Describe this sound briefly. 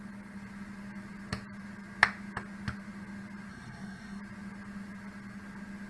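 Plastic squeeze bottle of ranch dressing being squeezed over a salad bowl, giving a handful of sharp clicks and pops.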